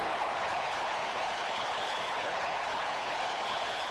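Stadium crowd cheering and applauding steadily after a called third strike.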